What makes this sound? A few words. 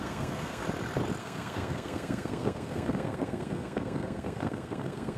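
diesel locomotive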